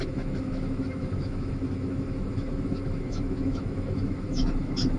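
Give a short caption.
XCMG LW500HV wheel loader's diesel engine running steadily, heard from inside the operator's cab, with scattered light clicks and rattles.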